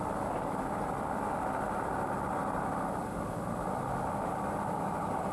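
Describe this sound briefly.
Classic electric warning bell of an AŽD 71 level-crossing signal ringing steadily, warning that a train is approaching.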